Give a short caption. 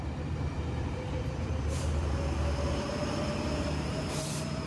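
A Metrolink push-pull train pulls away with its EMD F125 diesel locomotive passing close behind the cars. The engine drone throbs steadily under a whine that rises in pitch as the train gathers speed.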